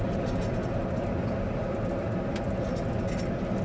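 Car cabin noise while driving: a steady engine and tyre rumble on the road, with a few faint ticks.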